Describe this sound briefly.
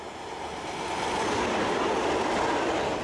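A pair of Class 37 diesel locomotives with the nuclear flask train approach and pass at speed, their English Electric V12 engines and wheels growing steadily louder.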